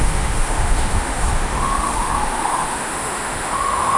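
Insects, crickets, chirring steadily in the evening, with a swelling buzz that rises twice. Under it a low rumble dies away over the first couple of seconds.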